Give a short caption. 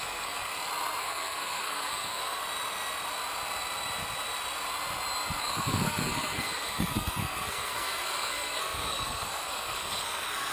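Corded electric rotary polisher with a foam pad running against a boat's freshly painted hull, buffing the paint. Its motor whine wavers in pitch as the pad is pressed and moved over the surface, with a few short low thumps along the way.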